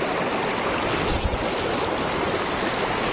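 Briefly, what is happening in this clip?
Shallow creek water running and splashing over stones, a steady rushing.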